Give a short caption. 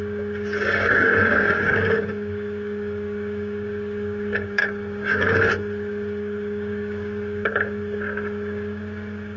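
Rollback tow truck's engine running with a steady hum, overlaid by a few short metallic clanks and knocks of chains and hooks being handled at the tail of the bed.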